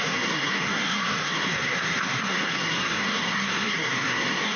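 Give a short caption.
Car air conditioning blowing hard from the dashboard vent: a steady rushing hiss of air.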